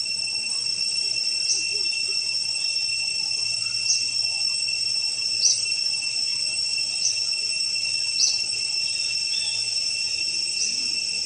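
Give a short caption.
A chorus of insects droning steadily at a few high pitches.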